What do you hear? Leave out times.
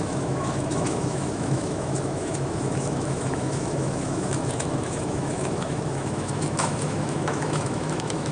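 Steady low hum of an indoor red panda enclosure, with scattered small clicks and rustles as red pandas scuffle on wood chips and handle bamboo.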